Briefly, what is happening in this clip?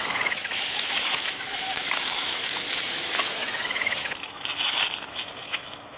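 Dry leaf litter and twigs rustling and crackling close to the microphone.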